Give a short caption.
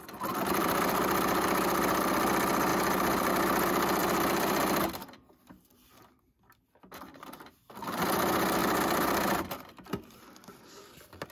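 Bernina sewing machine stitching through paper in two runs.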